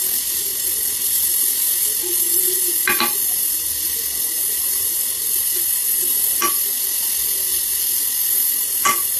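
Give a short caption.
Gas welding torch flame hissing steadily on an aluminum engine casing as a filler rod is melted in.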